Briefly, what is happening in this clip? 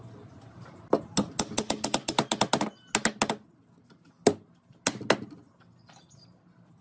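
A power drill boring into pine in two runs.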